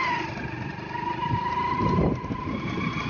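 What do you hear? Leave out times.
A vehicle's engine running while on the move.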